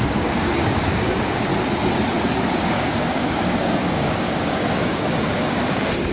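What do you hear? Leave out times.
Steady rushing noise of ocean surf breaking on the beach below, mixed with wind buffeting the microphone as a low rumble.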